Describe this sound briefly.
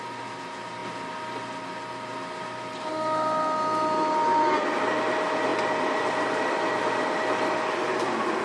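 20-inch Lodge & Shipley engine lathe running under power, a steady whine of several tones over a dense mechanical rattle.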